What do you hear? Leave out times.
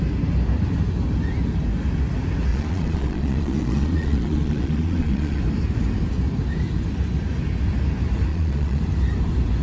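Freight train of tank cars and covered hopper cars rolling past close by: a loud, steady rumble of steel wheels on rail.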